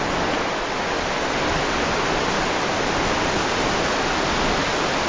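Steady, loud rush of river water flowing over the rocks of a canyon.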